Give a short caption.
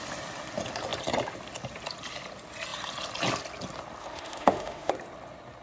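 Chicken broth pouring from a carton into a hot cast iron ceramic Dutch oven of toasted rice and vegetables, the sizzle fading as the pot fills, with a few sharp clicks along the way.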